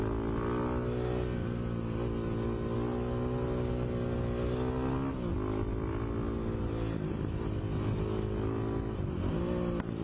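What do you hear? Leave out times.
Motorcycle engine running hard and continuously.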